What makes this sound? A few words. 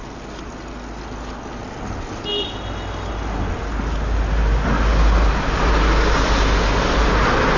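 traffic noise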